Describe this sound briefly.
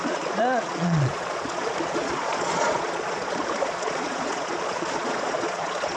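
Steady rush of a shallow stream over stones, with scattered splashes and knocks as a gold sluice's metal riffle insert is rinsed and shaken out in a bucket of water during a clean-up.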